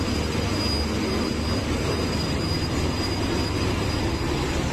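Steady mechanical rumble of railway track-laying machinery working in a tunnel, with a thin high whine through the first half.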